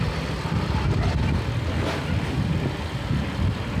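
Wind buffeting the microphone of a camera riding on a moving bicycle: a low, uneven rumble with traffic noise.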